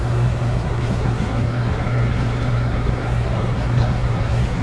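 A steady low mechanical hum with an even hiss over it, unchanging throughout, as of a fan or air handler running.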